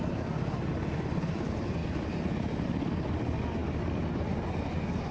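Military helicopter flying low overhead, its main rotor beating a rapid, steady chop over the engine noise.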